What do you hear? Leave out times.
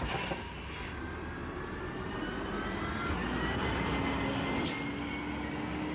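Peterbilt 320 garbage truck with a DaDee Scorpion automated side-loader arm: the engine runs while the hydraulic arm lifts a wheeled trash cart, shakes it out into the hopper and sets it back down, with several loud knocks of the cart and arm.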